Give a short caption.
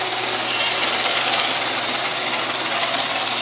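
Robot vacuum cleaner running: a steady motor and brush noise with a low hum.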